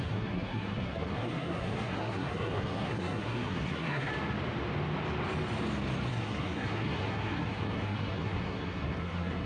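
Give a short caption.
City street traffic ambience: a steady hum of passing vehicles.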